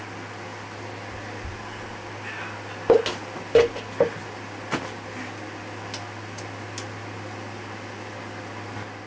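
Steady low hum of an appliance or fan, with a handful of short sharp knocks and taps clustered about three to five seconds in.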